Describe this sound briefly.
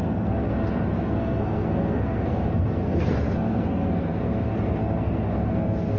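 Irisbus Citelis 18 articulated bus's Iveco Cursor 8 diesel engine running at a steady pitch, with no revving.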